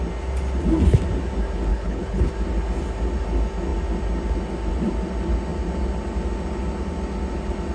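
Creality Ender 3 V3 SE 3D printer running as it lays down the first layer of a print: a steady hum of its fans and motors, with a low rumble underneath and a few faint ticks.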